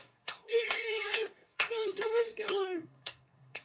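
One person clapping a few slow, scattered claps while letting out two long, high-pitched cheering whoops; the voice stops about three seconds in and a couple of last claps follow.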